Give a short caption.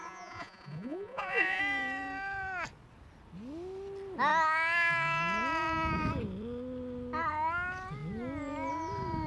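Domestic cats yowling at each other in a standoff.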